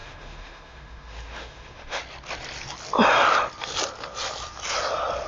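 Dry leaves and compost rustling and crunching as gloved hands scoop them out from under a wooden compost bin. It starts about two seconds in, with the loudest scrape about three seconds in.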